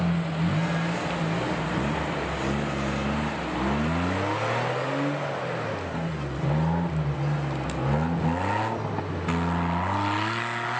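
Off-road 4x4's engine revving hard, its pitch rising and falling again and again as the throttle is worked.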